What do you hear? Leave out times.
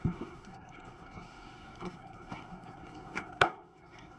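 Scattered clicks and knocks from inside a wooden snare drum shell as the lug screws are worked out with a large screwdriver, metal tapping on the wood.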